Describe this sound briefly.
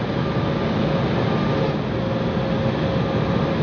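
Steady cabin noise of a J-AIR Embraer 170 in flight on approach, heard from a seat by the wing: a broad rush of airflow and GE CF34 turbofan noise. Two steady tones run through it, a mid-pitched hum and a fainter, higher whine.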